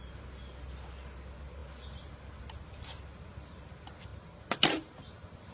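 A knife shaving the husk of a young green coconut on a wooden chopping block: light scraping clicks, then two sharp knocks in quick succession about four and a half seconds in.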